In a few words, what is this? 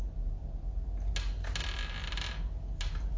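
clicks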